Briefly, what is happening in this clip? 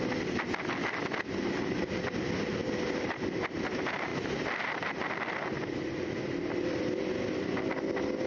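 CFMoto NK400's parallel-twin engine running at cruising speed with wind rushing over the microphone. The engine note drifts slowly lower.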